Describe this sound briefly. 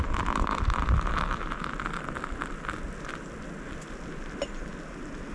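Wind blowing and buffeting the microphone.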